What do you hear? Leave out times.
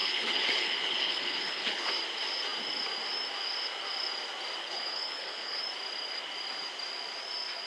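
Crickets chirping in a steady pulsing rhythm throughout.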